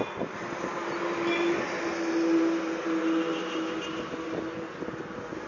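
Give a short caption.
A motor vehicle passing on a nearby road.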